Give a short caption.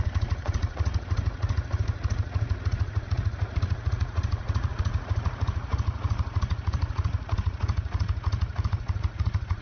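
1997 Harley-Davidson FLSTS Heritage Springer's Evolution V-twin engine idling steadily through its chrome exhaust, with a fast, even, low exhaust pulse.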